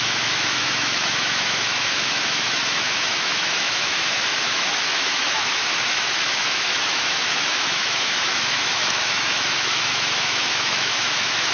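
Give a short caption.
Steady rain falling, an even hiss without a break.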